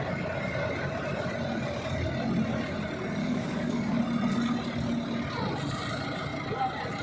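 Diesel engine idling steadily.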